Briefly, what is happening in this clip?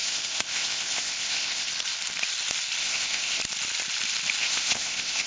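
Walleye fillets frying in oil in a pan over a campfire.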